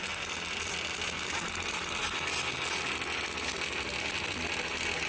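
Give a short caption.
Radio-controlled drag car running, over a steady loud din.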